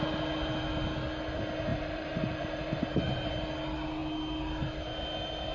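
A steady low mechanical hum with a faint steady tone that fades out about four and a half seconds in, and a few faint soft knocks.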